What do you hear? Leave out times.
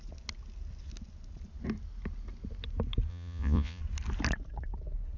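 Snorkelling camera recording in the water: a steady low rumble of water moving over the housing, with scattered clicks and crackles.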